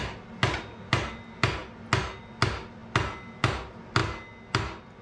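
Hand hammer striking the top of a red-hot iron bar clamped upright in a bench vise, about two even blows a second, each with a short metallic ring.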